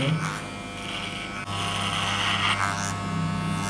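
Wahl electric hair clipper buzzing steadily as its blade cuts hair in a fade, with short repeated bursts of hiss as it passes through the hair. The buzz grows louder about one and a half seconds in.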